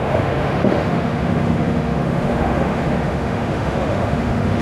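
Tractor engine running steadily as it tows a boat trailer, with a faint rushing noise over it.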